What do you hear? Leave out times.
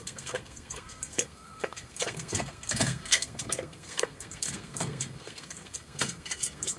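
Black Labrador eating dry kibble from a stainless steel bowl: rapid, irregular crunching and clicking as it chews and noses the kibble around the metal bowl.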